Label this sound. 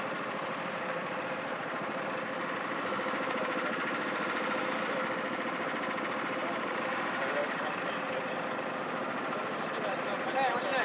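kart engine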